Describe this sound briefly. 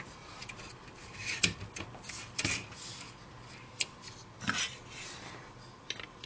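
AK-47 parts clicking, sliding and scraping against each other as the rifle is reassembled by hand, with the dust cover pressed back onto the receiver. The sound is a string of scattered clicks and short metal scrapes.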